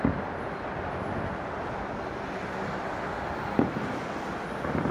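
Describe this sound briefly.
Distant fireworks going off over a steady background rumble of open-air city noise.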